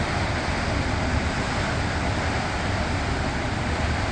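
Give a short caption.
River cruise ship running with a steady low rumble and hiss while moving slowly through a lock chamber.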